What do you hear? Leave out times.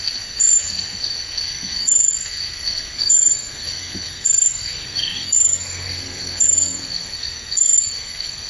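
Crickets trilling: a steady, fast-pulsing high drone.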